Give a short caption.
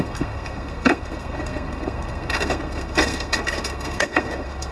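Six or so short, sharp clicks and snaps.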